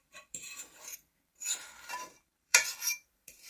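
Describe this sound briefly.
A utensil scraping and clinking against a dish while mashed potatoes are spread and shaped, in a quick run of short strokes.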